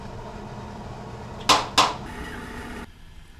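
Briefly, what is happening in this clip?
A pot of beef and kelp broth at a rolling boil on a gas stove: a steady bubbling rush.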